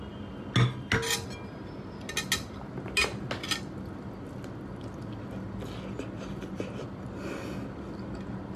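Soup bowl and plates clinking: a handful of sharp clinks in the first half, then soft sounds of eating rice by hand.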